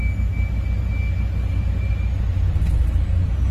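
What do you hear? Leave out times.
Diesel bus engine rumbling, heard from inside the bus. It runs steadily while the bus stands.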